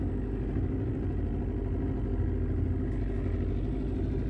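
A 20 hp outboard motor running steadily at an even speed, now running well after its carburettor was cleaned of water.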